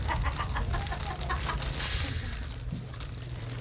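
A man laughing in a run of short, quick bursts over the first couple of seconds, followed by a brief hiss and a low steady hum.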